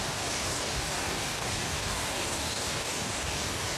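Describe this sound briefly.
Steady rushing noise of wind on the microphone and ocean surf, with no engine clearly heard.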